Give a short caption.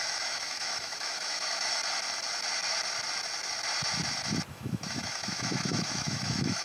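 P-SB7 spirit box sweeping through radio stations, giving a steady hiss of radio static.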